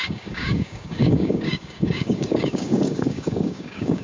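White-backed vultures calling as they squabble at a giraffe carcass: a run of irregular calls, several close together.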